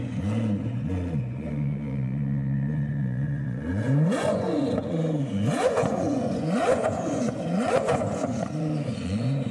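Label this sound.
car engine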